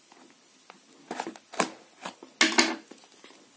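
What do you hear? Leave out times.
Handling noise from a cardboard smartphone box turned over in the hands: scattered taps and clicks with a few short scrapes and rubs.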